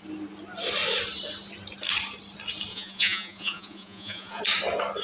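Fingers mixing cooked rice with fish curry on a leaf plate, close to the microphone: a few soft, wet squishes about a second apart, with a sharper click near the end.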